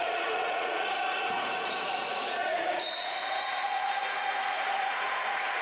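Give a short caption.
Basketball game in play: the ball bouncing on the court, with players' shouts and calls echoing around a sports hall.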